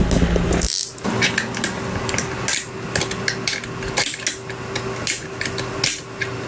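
Craft knife blade cutting and scraping support material off small 3D-printed plastic parts: irregular small clicks and snaps, with a longer scrape about a second in.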